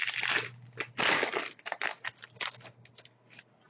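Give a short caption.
2008-09 Upper Deck SPx hockey cards handled on a table: flicked, slid and shuffled by hand, making a run of quick snaps and rustles, with two busier stretches of rustling.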